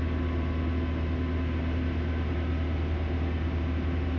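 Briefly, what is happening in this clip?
JCB 541-70 telehandler's diesel engine running steadily, heard from inside the cab, with a steady even hum and no change in speed.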